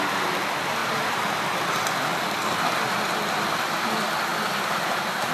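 OO gauge model train running on the layout's track: a steady whirring, rushing noise of the locomotive's motor and wheels on the rails.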